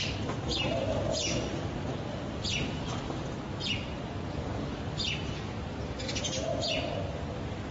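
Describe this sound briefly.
Sparrows chirping.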